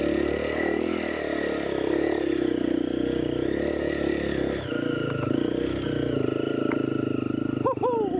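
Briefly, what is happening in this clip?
Honda CRF single-cylinder four-stroke trail bike engine, a freshly built 301 being run in, pulling steadily up a rough, rutted trail, with the chassis clattering over the bumps.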